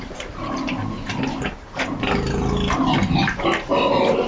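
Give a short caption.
A flock of flamingos honking, many short calls overlapping.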